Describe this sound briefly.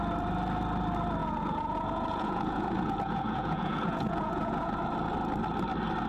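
Loud go-kart engine running continuously, its note rising and falling with the throttle as the kart drives.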